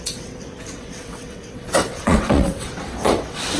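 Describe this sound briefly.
Cardboard box flaps and packing being handled and pulled open: rustling and scraping of cardboard with several sharp knocks.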